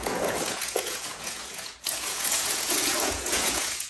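Clear plastic packaging crinkling and rustling as it is handled and pulled open, in two stretches with a short pause about halfway through.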